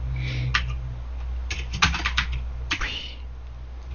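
Computer keyboard being typed on: a few scattered key clicks, bunched most closely about halfway through, over a low steady hum.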